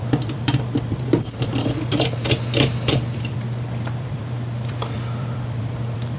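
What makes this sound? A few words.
screwdriver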